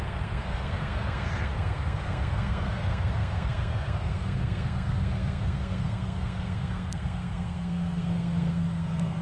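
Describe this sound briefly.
Airbus A319 jet engines running as the airliner rolls along the runway: a steady low rumble with a hum that slowly falls in pitch.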